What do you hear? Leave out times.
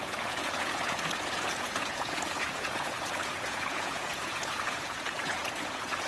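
A dense shoal of tilapia thrashing at the water surface as they feed, a steady churning splash with a few sharper splashes standing out.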